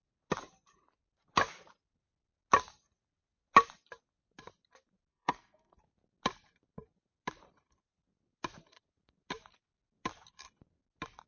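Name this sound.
wood chopping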